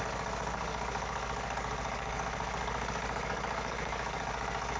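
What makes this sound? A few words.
boat engine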